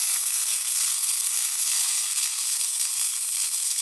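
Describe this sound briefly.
Flux-core wire-feed welder laying beads.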